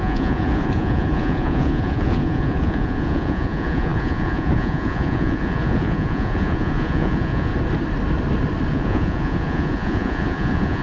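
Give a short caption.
Steady rush of wind over the microphone of a camera riding on a road bike at race speed, with tyre and drivetrain hum beneath it.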